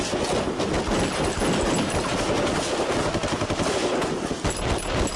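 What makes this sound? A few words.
gunfire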